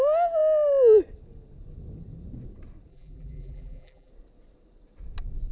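A woman's high-pitched wail, rising then falling in pitch, lasting about a second, uttered in fright while dangling on a bungee-type jump rope. After it comes a low rumbling noise on the microphone, dropping away for about a second near the end.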